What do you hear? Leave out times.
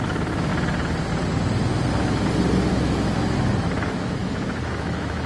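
Cummins ISC inline-six diesel engine of a 1999 NovaBus RTS transit bus, heard from inside the bus, running with a steady drone.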